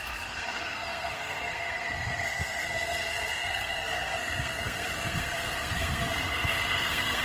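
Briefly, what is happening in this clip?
Steam train on the move, with several steady high tones over a low rumble that rises and falls.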